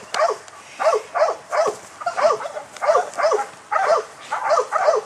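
K9 training dog barking repeatedly, about two to three barks a second, often in quick pairs.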